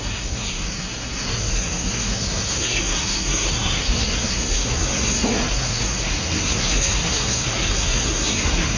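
Outdoor background ambience from a film soundtrack: a steady hiss with faint, scattered bird chirps.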